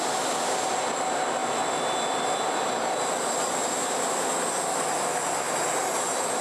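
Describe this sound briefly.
Industrial bandsaw with a 5-horsepower blade motor cutting dry through a forged aluminum part, trimming off the forging flash: a loud, steady running noise of the blade in the cut, with a high steady tone held throughout.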